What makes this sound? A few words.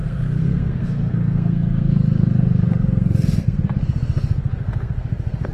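vehicle engine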